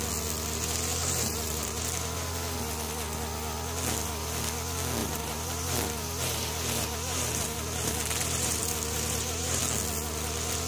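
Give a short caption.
STIHL FR 3001 backpack brushcutter's two-stroke engine running steadily at high speed.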